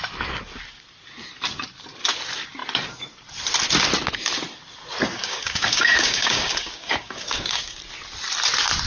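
Footsteps through tall weeds, with leaves and stems rustling and brushing against the person in irregular bursts.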